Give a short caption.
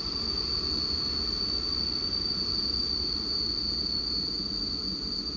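Electric-locomotive-hauled passenger train slowing along a station platform, its brakes giving one steady high-pitched squeal over the low rumble of the wheels.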